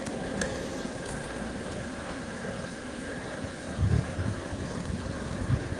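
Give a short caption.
Bicycle drivetrain cranked by hand on a six-speed rear wheel: the chain runs steadily over the sprockets with a whirring rattle, broken by sharp clicks and knocks as gears are shifted.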